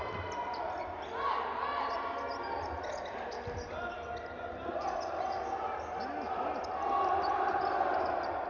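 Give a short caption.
A basketball being dribbled on a hardwood court in a large sports hall, the bounces echoing under voices.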